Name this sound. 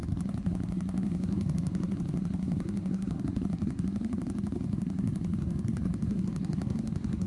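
motorcycle engine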